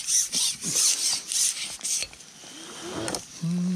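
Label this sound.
humming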